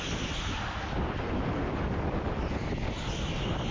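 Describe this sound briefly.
Go-kart running at speed, heard from onboard: a steady, loud rush of kart and road noise with wind on the microphone.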